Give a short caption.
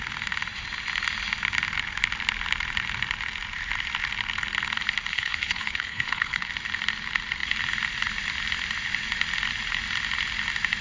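Steady wind rushing over a helmet camera's microphone during a parachute canopy descent.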